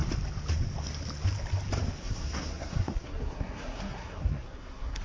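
Wind rumbling on the microphone of a camera mounted on a kayak, with water splashing and sloshing from the paddle strokes.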